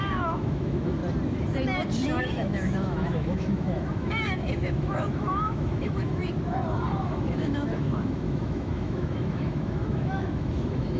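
Indistinct voices of people talking in a busy room, some of them high-pitched, over a steady low background rumble.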